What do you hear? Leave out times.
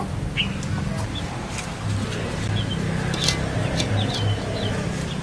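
Outdoor ambience of birds chirping in short calls.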